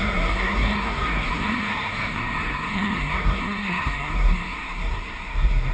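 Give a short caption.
Skis sliding over snow, with wind rumbling on the camera's microphone.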